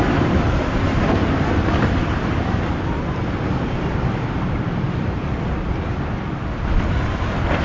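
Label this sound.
boat engine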